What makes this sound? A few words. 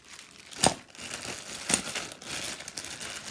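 rustling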